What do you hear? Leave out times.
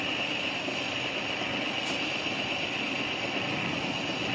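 Metal lathe running steadily as a carbide insert cuts a spinning steel part, the motor and cut making a constant drone with a steady high-pitched whine.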